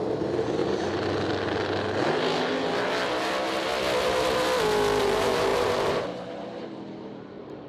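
Two no-prep drag cars' engines held on the line, then launching together at full throttle about two seconds in and pulling hard down the strip, the pitch stepping through the run. The sound drops away sharply about six seconds in, leaving the engines fainter and farther off.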